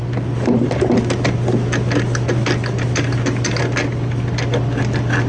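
Screwdriver backing screws out of a battery chainsaw's plastic housing: a quick irregular run of small clicks, ticks and scrapes of steel on screw and plastic. A steady low hum sits underneath.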